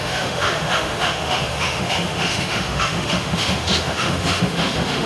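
Model steam locomotive running along the layout with a steady, rhythmic chuff of about five beats a second, over a low steady hum.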